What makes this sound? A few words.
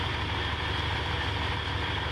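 machinery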